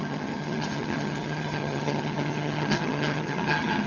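Small gasoline engines of rail speeders running steadily, with the wheels clicking irregularly over rail joints.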